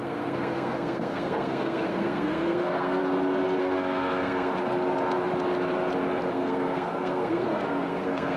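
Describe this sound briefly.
Jet ski engine running.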